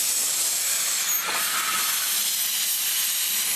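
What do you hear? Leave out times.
Steady steam hiss from a Rhodesia Railways 16A class Garratt standing in steam, swelling and easing now and then.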